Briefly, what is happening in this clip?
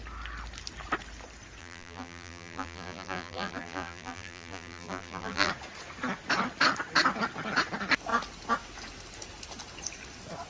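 A flock of domestic ducks quacking in rapid runs of short calls, in three bouts with quieter gaps between them.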